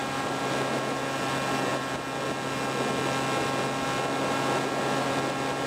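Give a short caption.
A model flying wing's motor and propeller, heard from the camera on board in flight: a steady droning whine over rushing air.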